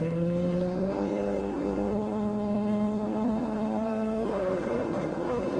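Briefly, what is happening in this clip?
Drag-racing pickup truck engines running hard on the strip.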